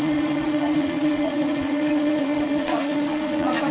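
CNC router spindle running at speed with a steady high whine while its bit cuts a sheet of acrylic.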